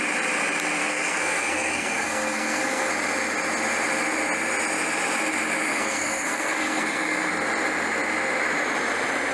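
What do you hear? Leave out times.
TransPennine Express Class 185 diesel multiple unit running past at close range, its underfloor Cummins diesel engines droning steadily with a faint high whine.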